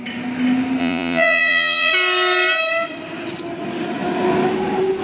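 Rhaetian Railway Ge 4/4 III electric locomotive running past with its train and sounding its horn once for about a second and a half, the tone changing partway through, over the rumble of the train rolling on the track.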